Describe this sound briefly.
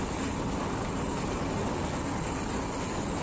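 Passenger express train running at speed, heard at an open coach door: a steady loud roar of steel wheels rolling on the rails over a long bridge.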